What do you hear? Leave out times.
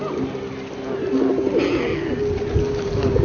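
A flock of feral pigeons cooing, overlapping low repeated coos.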